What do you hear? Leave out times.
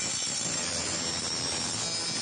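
Corded electric angle grinder sharpening a dull steel lawnmower blade. The rasp of the disc grinding the edge alternates with the steady whine of the grinder running free when it is lifted off.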